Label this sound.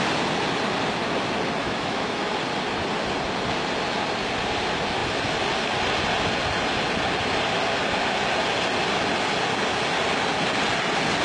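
ocean waves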